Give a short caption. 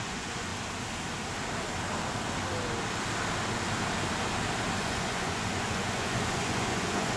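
Steady, even rushing of surf and wind.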